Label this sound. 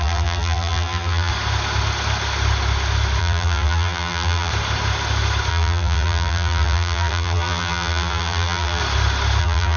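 car engine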